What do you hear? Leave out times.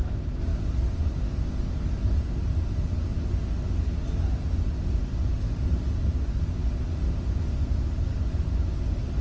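Vande Bharat Express electric train running steadily through a station, heard from inside the coach: a constant deep rumble with a faint steady hum.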